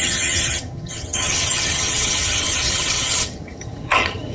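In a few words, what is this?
cooking spray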